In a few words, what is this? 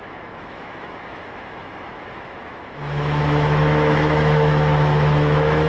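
outboard motor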